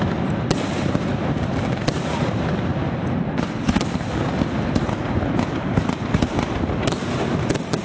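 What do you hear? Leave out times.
Aerial firework shells and comets bursting in a dense, continuous barrage: overlapping bangs and rapid pops with no let-up.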